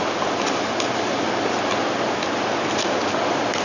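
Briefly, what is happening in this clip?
Hands handling a plastic Blu-ray keep case and its paper insert: scattered clicks, taps and light rustles as the case is opened and the insert is pulled out.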